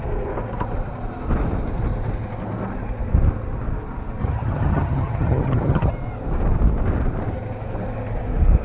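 Wind buffeting the microphone in irregular gusts, a low rumble from the rush of air as the amusement-ride airplane car circles.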